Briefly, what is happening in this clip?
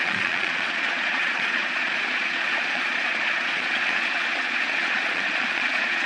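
Water from a small backyard rock waterfall, spilling over stacked stones and splashing into the pool below in a steady rush.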